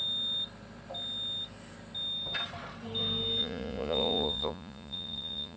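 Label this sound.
warning buzzer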